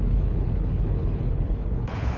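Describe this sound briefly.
Steady low rumble of vehicle and road noise.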